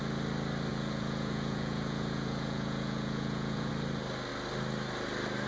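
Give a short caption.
Riding lawn tractor's engine running steadily.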